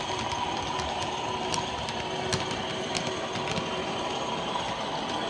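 Model railway freight wagons rolling past on the track, their wheels clicking over the rail joints every half second or so over a steady running rumble.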